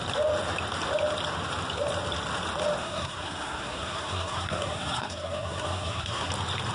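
Steady rain falling, with a short low call repeating about once a second and one sharp click a little past the middle.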